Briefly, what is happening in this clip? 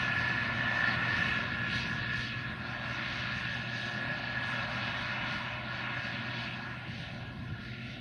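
Case IH 2166 Axial-Flow combine running while harvesting corn: a steady diesel engine drone with a high whine above it, slowly fading as the machine moves away.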